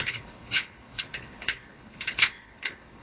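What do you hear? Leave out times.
Irregular small metallic clicks and scrapes of a screw and tool against the stainless-steel bracket and housing of a commercial ice shaver as the screw is fitted by hand.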